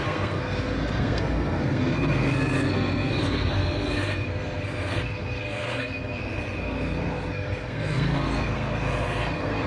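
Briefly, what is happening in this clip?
Electric hair clippers running with a steady hum while trimming short hair over a comb.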